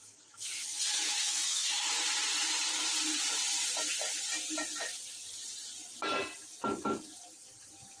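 Hot olive oil with roasted almonds poured from a frying pan into a pot of curry, hissing in a sudden loud sizzle about half a second in that slowly dies away. A few sharp metal clinks of utensils come near the end.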